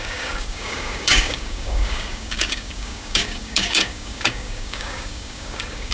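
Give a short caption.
Scattered metallic clicks and knocks of a steel bicycle handlebar and stem being handled and fitted to an old Romet Wigry-type bicycle frame.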